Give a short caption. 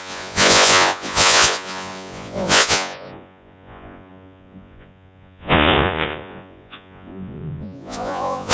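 Shotguns firing at waterfowl.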